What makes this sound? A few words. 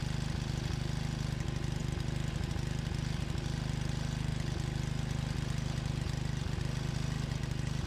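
lawn mower engine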